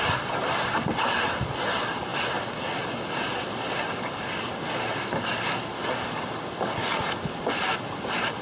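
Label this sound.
paintbrush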